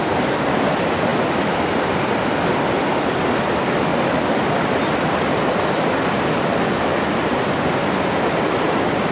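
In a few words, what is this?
river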